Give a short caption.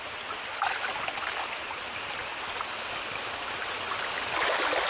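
River water sloshing, trickling and splashing around a person wading chest-deep and groping along the riverbed, with many small splashes.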